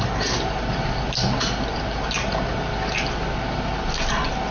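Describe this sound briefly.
Wet mouth sounds of eating soft braised pork belly: scattered short smacks and squishy chewing.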